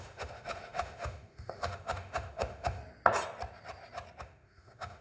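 Chef's knife mincing fresh cilantro on a wooden cutting board: a quick, even run of blade strikes on the wood, about five a second, with one louder knock a little past halfway and lighter strokes near the end.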